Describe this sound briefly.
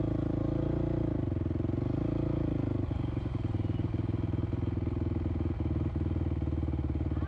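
ATC three-wheeler's engine running steadily at low revs while riding slowly.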